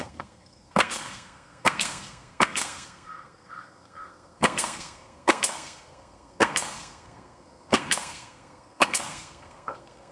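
Pneumatic nail gun firing about eight times, each a sharp crack with a brief hiss, spaced roughly a second apart with a short pause midway, as boards are nailed up overhead.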